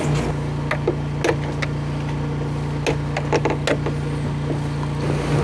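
Irregular light clicks and knocks from hand work inside insulating concrete forms, about eight over a few seconds, over a steady low hum.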